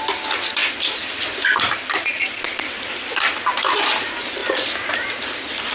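Hand-operated papad press being worked: irregular sharp clicks, knocks and light clinks as the hinged press and its lever handle are opened, closed and handled.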